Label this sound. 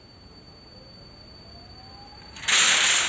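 blower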